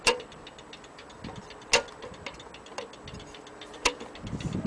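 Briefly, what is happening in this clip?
Ansonia metal-case mantel clock ticking steadily, a regular series of sharp ticks, some standing out much louder than the rest.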